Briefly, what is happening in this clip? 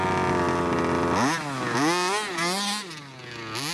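29 cc two-stroke petrol engine of a Baja RC buggy, revving up and dropping back again and again as the car accelerates and slows across grass.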